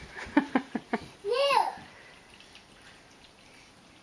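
A toddler babbling: a few short vocal syllables, then one high call that rises and falls about one and a half seconds in.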